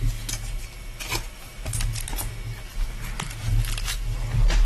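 Hockey trading cards and foil pack wrappers being handled on a table: scattered soft clicks, slides and rustles over a steady low hum, with a louder tap shortly before the end.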